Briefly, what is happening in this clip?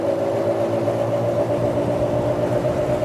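A road vehicle driving steadily: a whine that slowly rises in pitch over a low hum and road noise, growing gradually louder.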